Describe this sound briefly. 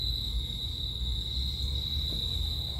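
Crickets trilling in one steady, unbroken high tone, with a wood fire in a fire pit giving scattered crackles and pops.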